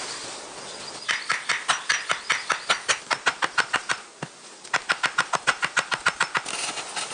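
Rapid, even knocking on wood, about seven knocks a second, in two runs with a short pause between them.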